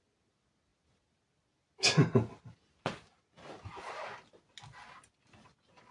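A person's nose and throat sounds: a loud explosive burst about one and a half seconds in, a sharp second one about a second later, then several softer breathy bursts.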